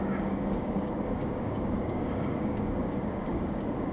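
Steady road and engine noise of a car driving at speed, heard from inside the cabin through a dashcam microphone.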